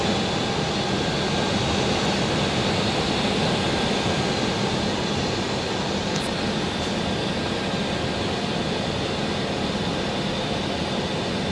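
Steady flight-deck noise of an Airbus A321 in flight: a constant rush of airflow and engine hum, with a faint high steady tone.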